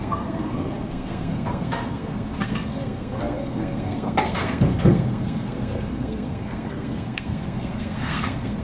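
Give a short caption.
Plantain pieces for patacones deep-frying in a wide aluminium pan of hot oil, the oil bubbling and sizzling steadily.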